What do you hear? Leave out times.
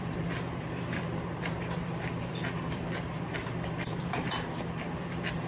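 Chopsticks clicking lightly and irregularly against ceramic bowls and plates while eating, over a steady low hum.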